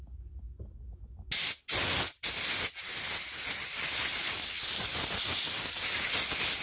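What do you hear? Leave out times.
Compressed-air blow gun blowing dirt out of an opened battery pack's circuit board.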